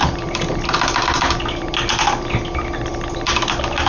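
Typing on a computer keyboard: a few short bursts of keystrokes with pauses between them.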